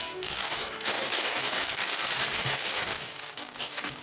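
Baking parchment being crumpled by hand and pressed into a round cake pan to line it. The loud crinkling comes in a burst lasting about two seconds in the middle.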